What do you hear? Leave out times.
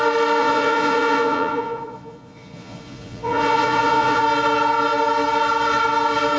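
Diesel locomotive's multi-chime air horn sounding two long blasts, a short one and a long one, the grade-crossing signal, as the train approaches.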